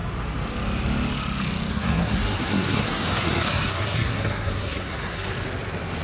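Distant steady drone of an ATR 72-600's twin Pratt & Whitney PW127M turboprop engines climbing away after takeoff, a little louder about half a second in and easing slightly in the second half.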